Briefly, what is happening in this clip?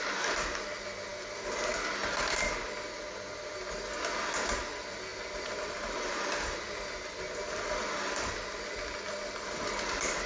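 Electric hand mixer running steadily, its beaters churning a thick creamy mixture in a stainless steel bowl.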